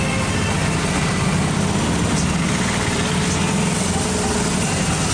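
Auto-rickshaw engine running steadily, heard from inside the cabin as a continuous low throb with road and street noise.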